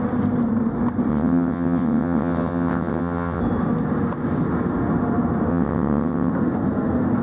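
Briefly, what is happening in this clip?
Heavy machine's diesel engine and hydraulics running steadily as a Rotobec grapple saw grips and drags trees and brush, with repeated cracking and snapping of branches.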